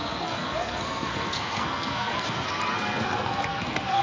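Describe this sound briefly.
Busy indoor basketball court in a large, echoing hall: a basketball bouncing on the hardwood floor, many short sneaker squeaks, and a steady background of crowd chatter from players and spectators.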